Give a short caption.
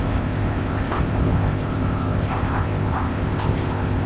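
Diesel railcar running along the line, a steady low rumble of engine and wheels on rail with a few scattered clicks.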